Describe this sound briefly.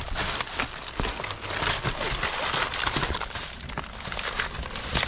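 Hands rummaging through boxes of packaged snacks and drinks in a dumpster: dense rustling, scraping and knocking of cardboard and packaging.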